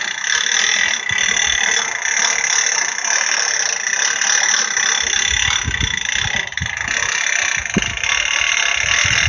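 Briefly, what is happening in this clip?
Hand-cranked gear winch on a homemade wrecker boom being cranked, its gears and ratchet pawl clicking rapidly and without a break as the boom is let down.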